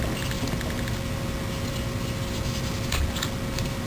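Hard plastic clicks from a phone holster being handled, its rotating belt clip turning: two quick clicks a little past two and a half seconds in and a sharper, louder one near the end, over a faint steady hum.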